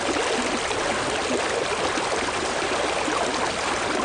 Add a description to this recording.
small runoff creek and the Bankhead ghost town